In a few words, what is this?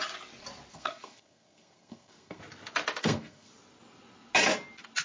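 tableware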